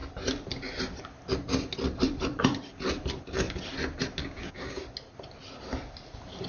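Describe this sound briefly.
Hand tool and fingers rubbing and scraping leather hard against a plywood form as it is pressed into shape, in repeated irregular strokes with occasional knocks.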